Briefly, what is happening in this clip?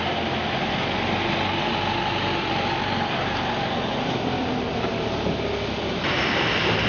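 Heavy flatbed lorry's diesel engine running steadily as the truck drives off under load.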